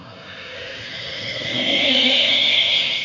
I made disgusting noises with my mouth to sound like a monster and did some pitch lowering and what not.
grrroooahhhhsuuguhhhh aaaaaaauhhh ggghhuuhaaa *monster for "use the sound file for whatever you want"